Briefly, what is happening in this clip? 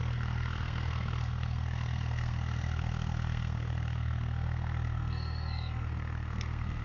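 Steady low drone of a vehicle engine running, with a few short high calls above it.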